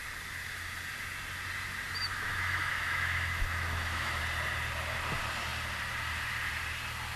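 A low, muffled rumble that swells toward the middle and then fades, heard through a waterproof camera housing, with one soft knock about three and a half seconds in.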